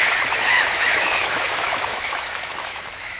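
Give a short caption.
A crowd of gulls crying at once, dense overlapping harsh calls from a breeding colony: alarm cries mobbing a badger that is raiding the nests.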